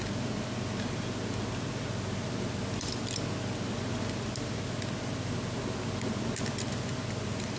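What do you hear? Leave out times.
Lock pick and tension wrench working the pins of a laminated steel padlock: scattered, irregular small metallic clicks and taps, over a steady low hum.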